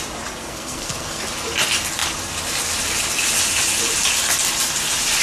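Pork belly (samgyeopsal) frying on a hot pan: a steady, high sizzling hiss with a few sharp crackles about one and a half seconds in, growing louder over the second half.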